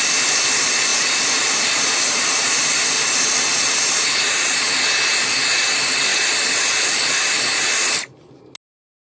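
Compact handheld hair dryer blowing steadily with a faint high whine, warming a phone's back glass to soften its adhesive; it cuts off about eight seconds in.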